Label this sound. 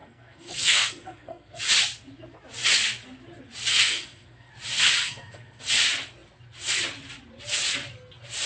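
broom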